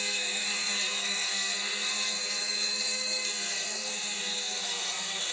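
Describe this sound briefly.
Small quadcopter drone (Holy Stone HS120D) hovering and flying low, its propellers making a steady high whir with a pitch that wavers as the motors keep correcting.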